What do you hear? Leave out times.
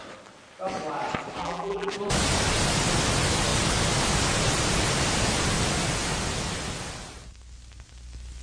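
TV-static noise effect of an outro transition.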